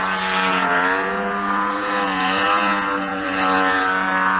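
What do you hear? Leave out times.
DLE-111 twin-cylinder two-stroke gasoline engine of a large radio-controlled aerobatic plane flying overhead.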